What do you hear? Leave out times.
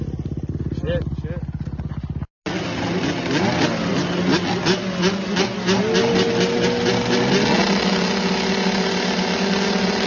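Dirt bike engines running and revving through several short clips in a row.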